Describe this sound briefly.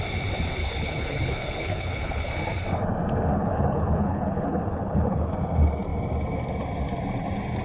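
Underwater ambience picked up by the camera.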